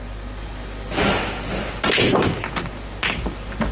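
Snooker cue striking the cue ball and the balls clicking together: a quick cluster of sharp clicks about two seconds in and one more sharp click about a second later.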